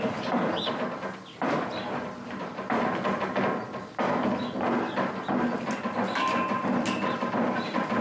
Gut Adolfshof, Hämelerwald - Ziegenstall
Ziegen in ihrem Stall, quicklebendig.
Sony-D100, int. Mic.